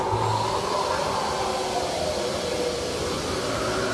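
Interactive wand-spell snow effect going off: a steady rushing hiss that starts suddenly, with faint whistling tones slowly rising in pitch.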